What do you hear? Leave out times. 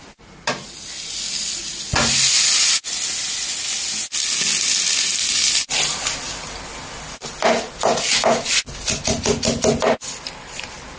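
Raw pork ribs handled and rubbed with seasoning on a plastic cutting board: uneven wet slaps, knocks and rubbing.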